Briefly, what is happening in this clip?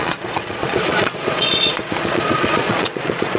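Butcher's cleaver striking a wooden log chopping block while cutting goat meat.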